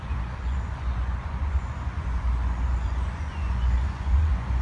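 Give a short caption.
Outdoor ambience: a steady low rumble, like wind on the microphone, with a few faint bird chirps.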